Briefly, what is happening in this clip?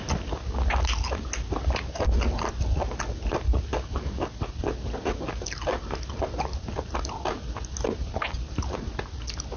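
Close-miked ASMR chewing and crunching of Korean flat dumplings and raw vegetables such as bean sprouts, cabbage and carrot: a dense run of small crunches and wet mouth clicks.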